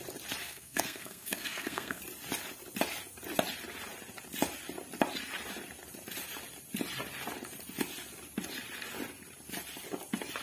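Steel spoon scraping and clicking against a bowl as chopped okra is tossed in a dry coating of cornflour, gram flour and spices, in repeated irregular strokes about two a second.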